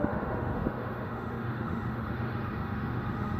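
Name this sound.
train horn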